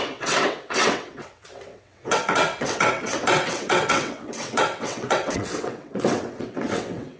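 Metal clinking and rattling from hand tools and the loosened sheet-metal truck fender as its mounting bolts are worked off, repeating two to three times a second with a short pause about one and a half seconds in.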